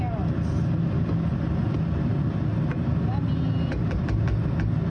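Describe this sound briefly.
Loud, steady low mechanical rumble, with faint voices underneath.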